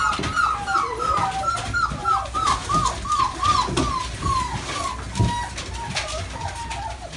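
Golden retriever puppy whining: a quick run of short, high-pitched whimpers, about three a second, thinning out into fewer, longer whines over the last few seconds, with light clicks and rustling of toys.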